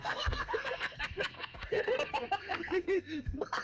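Laugh track: several people laughing and chuckling together at a punchline.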